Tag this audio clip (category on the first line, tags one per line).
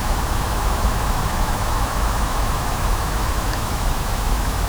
Soundscapes > Nature
phenological-recording
nature
raspberry-pi
alice-holt-forest
natural-soundscape
field-recording
soundscape
meadow